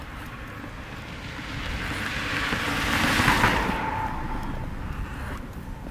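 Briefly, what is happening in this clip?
Two cars passing on the street alongside, each swelling and fading.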